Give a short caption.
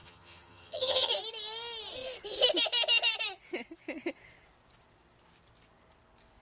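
A young child laughing.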